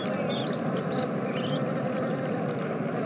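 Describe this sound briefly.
Steady, quiet rushing noise like running water.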